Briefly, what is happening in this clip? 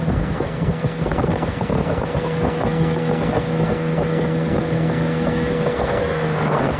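1958 Elgin 12 hp two-stroke outboard motor driving a small aluminum boat at speed.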